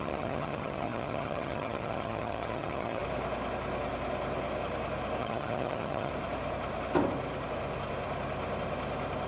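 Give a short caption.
Kenworth T600 dump truck's Caterpillar 3406 inline-six diesel engine idling steadily. Three brief knocks come through over it.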